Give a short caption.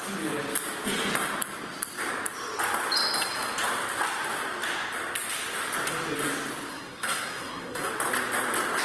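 Table tennis ball being hit back and forth, sharp clicks of the ball on the rubber paddles and bouncing on the table, repeated through rallies, with men's voices talking in the background.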